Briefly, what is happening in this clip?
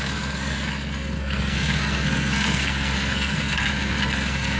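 A compact tractor running a Woodland Mills TF68 PRO PTO-driven wood chipper while a pine branch is fed in and chipped.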